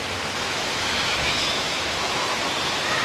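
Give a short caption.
Steady rushing of an artificial indoor waterfall, with a few faint short bird calls over it.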